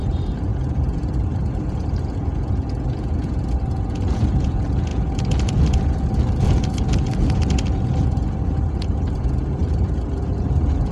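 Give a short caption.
Car interior while driving slowly on a rough town road: steady low engine and road rumble with a faint whine that drifts slowly in pitch. A few brief knocks and rattles along the way.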